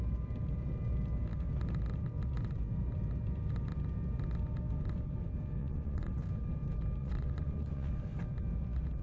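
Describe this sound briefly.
Cabin noise of an Embraer regional jet rolling along the runway after touchdown: a steady low rumble, with an engine whine that slowly falls in pitch as the engines spool down. Scattered clicks and rattles sound through it.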